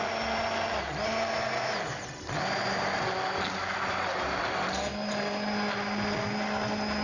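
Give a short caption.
Hand-held immersion (stick) blender running in a pot, puréeing sweet potato and potato soup.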